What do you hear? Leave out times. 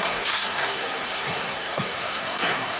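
Sharp knocks of a cleaver chopping fish on a wooden cutting board: a few strikes.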